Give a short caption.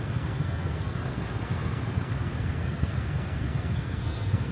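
Steady city street traffic: a continuous low rumble of passing engines and tyres, with no single vehicle standing out.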